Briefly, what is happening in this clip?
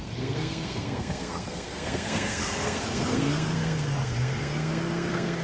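Volkswagen Touareg's engine revving under load in deep snow, its pitch rising and falling several times as the wheels spin.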